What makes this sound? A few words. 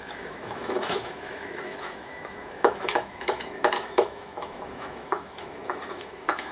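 screwdriver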